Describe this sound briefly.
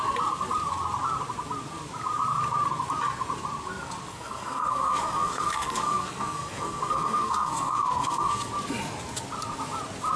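A chorus of many caged zebra doves (perkutut) cooing, their trilled calls overlapping almost without a break, with short lulls now and then.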